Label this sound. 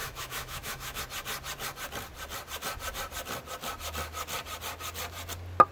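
hand saw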